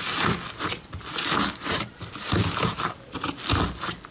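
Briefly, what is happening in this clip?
Slime being squeezed and kneaded by hand, with faint scattered sticky clicks and pops.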